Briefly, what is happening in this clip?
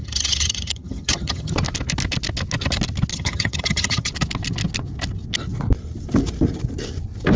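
Ratchet socket wrench clicking in quick runs, with clinks and louder clanks of steel nuts, U-bolts and the mounting plate, as U-bolts are fastened to a UTV plow mount.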